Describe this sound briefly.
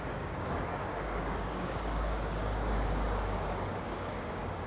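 City street traffic: a steady wash of passing vehicles.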